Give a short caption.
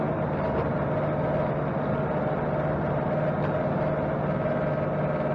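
Kubota M8200 diesel tractor running steadily at working speed, driving a bush hog (rotary cutter) through brush. It holds one constant drone with no change in pitch.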